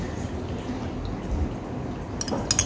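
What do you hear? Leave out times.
Metal spoon clinking and scraping against a glass food container: a few light clinks.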